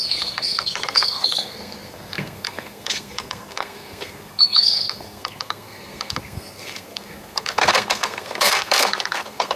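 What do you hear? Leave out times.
Tek Recon toy blaster firing in rapid bursts of sharp clicks, several bursts in a row.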